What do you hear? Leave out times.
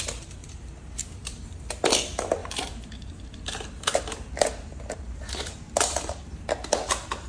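Plastic magnetic building tiles clicking and clacking as they snap together and are picked out of their box, in irregular sharp clicks over a steady low hum.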